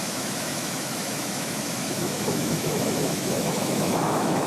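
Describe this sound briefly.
Steady rushing of a large volume of water released through open dam spillway gates and plunging down the spillway.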